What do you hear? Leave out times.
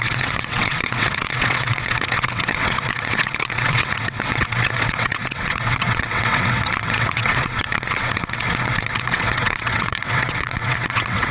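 Car driving through heavy rain on wet streets, heard from a camera housing on the hood: a steady rushing of wind, rain and tyres on wet road, with a low engine hum underneath.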